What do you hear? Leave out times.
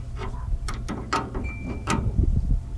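Scattered, irregular light clicks and knocks of handling, over a steady low hum.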